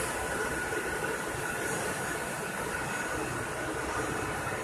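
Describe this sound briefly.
Automatic continuous frying line running: steady machinery noise from its conveyors and motors, with a constant whine and hiss.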